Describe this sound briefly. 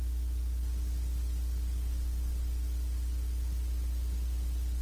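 A steady low hum with a faint higher steady tone, broken only by a few faint clicks.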